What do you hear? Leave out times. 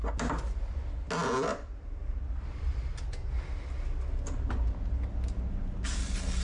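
Workshop tool and parts handling: several knocks and clicks.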